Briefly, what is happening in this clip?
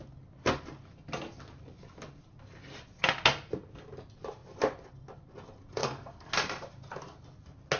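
Hands unwrapping and opening a metal Upper Deck The Cup hockey card tin: an irregular run of knocks, clicks and short rustling scrapes as the tin and its packaging are handled and the lid comes off.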